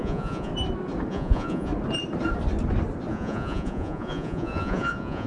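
Miniature steam railway train running along the track, heard from an open carriage: a steady rumble of wheels on rails, with clicks from the rail joints and short, high squeaks from the wheels on the curve.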